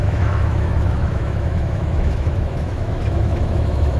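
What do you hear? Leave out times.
Diesel engine of an International semi tractor with a MaxxForce 13 engine, heard inside the cab: a steady low drone with tyre and road noise while cruising.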